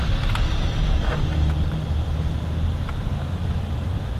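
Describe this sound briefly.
A few light clicks as a wire and a blue crimp-on butt connector are handled, over a steady low rumble.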